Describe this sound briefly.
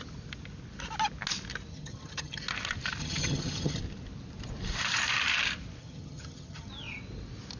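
Toy fire trucks handled by hand.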